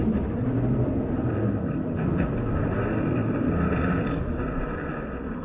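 Large hanging frame drum worked with a stick, giving a dense low rumble with a faint ringing overtone above it. The rumble fades away near the end.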